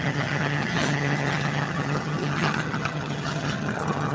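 Car engine idling steadily, warming up a minute after a hard cold start in deep frost. Short crunching sounds in the middle are steps in snow.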